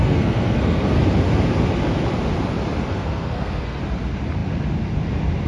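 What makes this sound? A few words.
ocean waves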